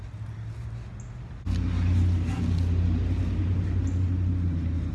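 A steady low mechanical hum, as from a motor or engine, starts abruptly about one and a half seconds in and runs on at an even pitch.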